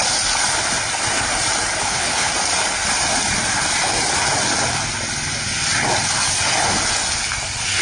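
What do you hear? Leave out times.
Water jet from a ground fountain spraying up and splashing down onto wet ground, a steady hiss.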